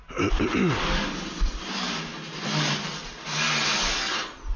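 Electric drill running in several short bursts, with rough noise of the work between them.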